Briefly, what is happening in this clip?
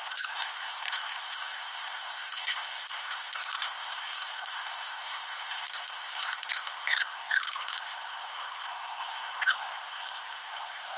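Sparse, faint clicks and light clinks of metal tubing and connector fittings being handled and fitted together.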